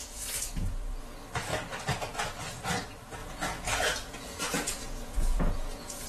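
Trading cards and hard plastic card holders being handled on a tabletop: faint scattered clicks and light rustling scrapes, with a couple of soft low thumps, the loudest about five seconds in.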